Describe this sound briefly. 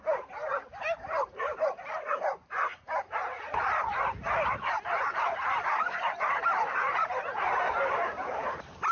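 A large pack of dogs barking and yipping together, the barks overlapping almost without a break.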